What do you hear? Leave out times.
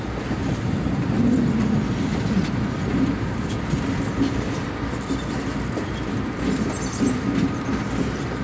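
Passenger cars of a train rolling past with a steady rumble, their wheels clicking over the rail joints.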